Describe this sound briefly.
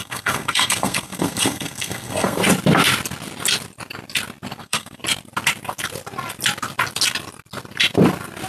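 Two people eating rice by hand from steel plates: fingers mixing and scooping rice on the plates, with chewing and lip-smacking, heard as a steady stream of small irregular clicks and smacks.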